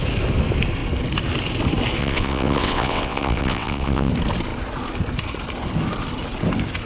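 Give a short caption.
Mountain bike descending a dry dirt trail, heard through a GoPro Hero 7 Black's built-in microphone: steady wind rush on the microphone mixed with the rumble of the tyres over the dirt.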